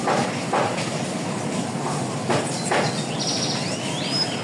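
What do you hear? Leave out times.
Sharp knocks.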